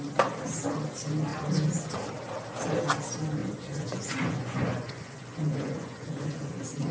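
Indistinct chatter of people talking in a room, too faint to make out, with a single click about half a second in.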